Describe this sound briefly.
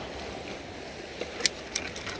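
Steady wash of the sea against a rocky shore.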